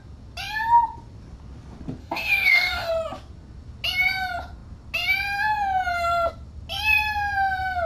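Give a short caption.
Kitten meowing over and over, more than a dozen loud high calls, some short and some drawn out.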